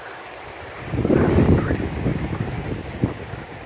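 Wind buffeting the phone's microphone outdoors: a quiet moment, then a gust of low, ragged rumble about a second in that eases off after another second.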